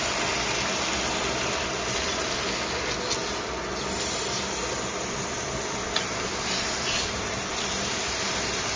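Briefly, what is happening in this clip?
Pork chops sizzling steadily in hot oil in a stainless steel frying pan.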